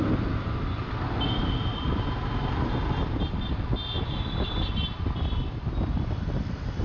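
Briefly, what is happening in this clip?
Motorcycle engine running under way, with wind rushing over the microphone and the noise of town traffic around it. Other vehicles' horns honk several times in the background.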